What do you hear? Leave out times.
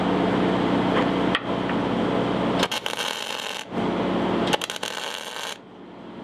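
MIG welder laying stitch welds on steel plate.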